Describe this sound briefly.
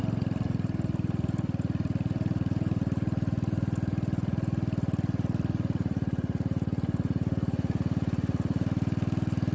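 Vehicle engine running steadily at speed, heard from the moving vehicle as a loud, low drone.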